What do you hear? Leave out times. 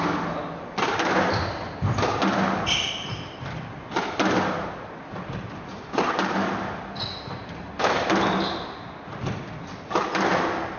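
Squash rally.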